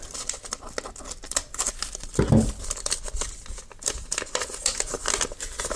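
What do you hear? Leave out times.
Paper rustling and crinkling as a folded, taped note is handled and worked open.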